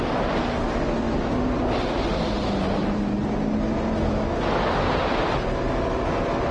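Yamaha GP1800R SVHO jet ski's engine running steadily while under way, mixed with the rush of wind and water.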